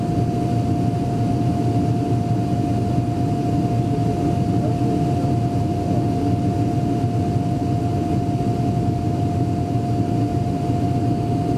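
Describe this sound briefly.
Avro RJ100 jet airliner heard from inside the cabin beside the wing during the climb after takeoff: the turbofan engines and the air rushing past make a steady, unchanging roar, with one high whine held over it.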